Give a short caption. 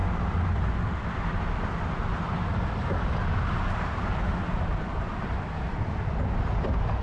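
Steady low rumble of wind buffeting the microphone of a camera carried along on a moving bicycle.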